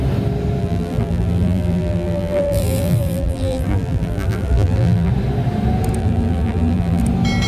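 Mining haul truck's diesel engine and drivetrain running steadily under way, heard from inside the cab: a deep rumble with a whining tone that drifts slowly in pitch. A brief hiss about two and a half seconds in, and a short bright chime near the end.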